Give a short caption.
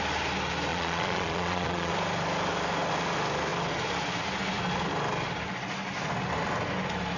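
ALLFA CG F6 four-stroke 6 hp outboard motor running steadily without losing revs, with a slightly bassy note.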